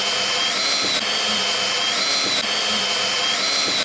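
Cordless drill-driver driving screws into plywood, its motor whining steadily. The pitch steps up briefly about every second and a half, with a faint click each time it drops back.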